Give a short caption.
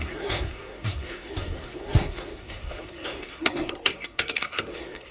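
Soft footsteps.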